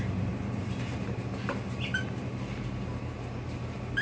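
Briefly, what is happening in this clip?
Cockatiel giving short, quiet rising chirps, about five of them spread through, over a faint low steady hum.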